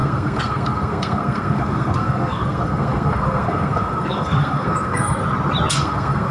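Steady outdoor background noise: a low rumble with a constant thin hum above it, a few faint short chirps, and a brief sharp click about five and a half seconds in.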